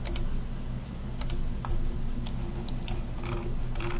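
Several sharp clicks of a computer mouse and keyboard at irregular intervals, over a steady low hum.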